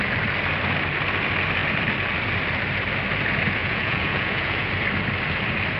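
Heavy rain falling on a car, heard from inside the cabin as a steady hiss over the low hum of the car driving.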